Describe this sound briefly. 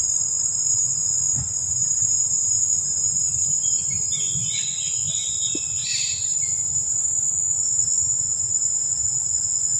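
Forest insects droning in a steady, high, thin whine.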